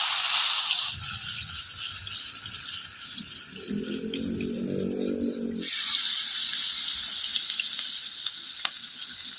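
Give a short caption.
Battered takokak berries and leaves frying in hot oil in a wok: a steady sizzle with scattered crackles and pops.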